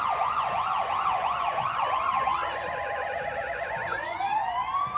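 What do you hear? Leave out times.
Several emergency-vehicle sirens sounding at once. They cycle from a slow rising wail into a fast warbling yelp and back to a wail.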